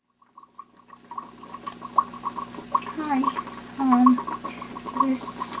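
Small aquarium filter running: a steady hum with water trickling and a quick, irregular patter of bubbling. A person's voice comes in briefly about halfway through and again near the end.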